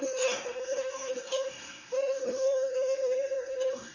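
Beatboxer holding two long hummed notes into a microphone, each just under two seconds with a short break between, while sharp percussive clicks from the mouth sound over them.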